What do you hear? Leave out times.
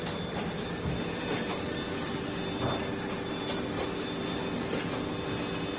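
2004 Kolbus DA 240 hardcover case maker running: a steady mechanical hum with a few held tones, broken by irregular clicks and knocks.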